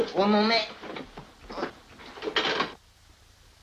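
A man's wordless vocal exclamation in the first second, followed by a few short scuffling noises and a quiet last second.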